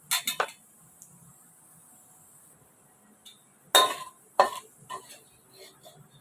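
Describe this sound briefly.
Metal spatula clinking and scraping against a wok while stirring pork fat frying until crispy.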